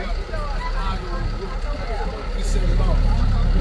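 Engine of an open safari truck running with a steady low rumble that grows louder about two and a half seconds in as the vehicle gets under way. Passengers laugh and chatter over it.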